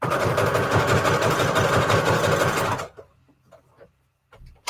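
Electric sewing machine stitching rapidly through paper for about three seconds, then stopping abruptly. A single sharp click follows near the end.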